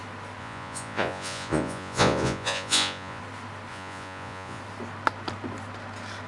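Kitchen clatter of a frying pan and utensils being knocked and set down: several clanks between about one and three seconds in, then a single sharp click, over a steady low hum.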